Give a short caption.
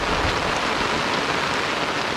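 Heavy rain falling steadily: an even, constant hiss of downpour on the ground and grass.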